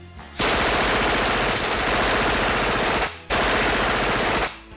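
Automatic rifle fire in two long, very loud bursts: a stream of rapid shots lasting almost three seconds, a brief break, then a second burst of just over a second.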